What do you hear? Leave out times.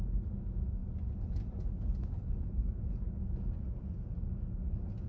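Car driving.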